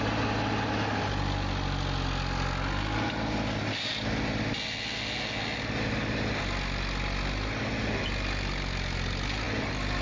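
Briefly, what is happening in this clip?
Heavy diesel engines of farm tractors and a loaded tipper truck running steadily under the load of a recovery pull, their pitch wavering slightly.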